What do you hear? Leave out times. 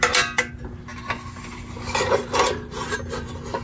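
A vintage Marx metal toy dump truck being turned over and handled: scattered clicks, light rubbing and small rattles of the metal body and wheels.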